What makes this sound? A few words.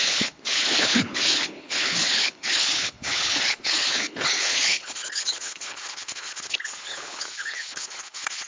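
spray paint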